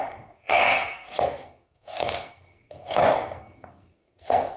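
Chef's knife chopping a red onion coarsely on a wooden cutting board: about six separate cuts, each a sharp crunch into the board, a little under a second apart.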